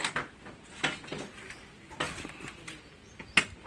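Scattered knocks and clanks, about five in four seconds and the sharpest one near the end, as the car body is pushed backward by hand with its engine hanging from a chain hoist.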